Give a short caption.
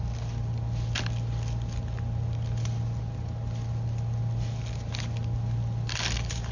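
Metal spoon scooping flour from a plastic bag, the bag crinkling.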